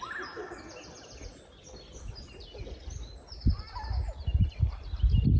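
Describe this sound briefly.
Songbirds chirping and singing in many short calls and trills.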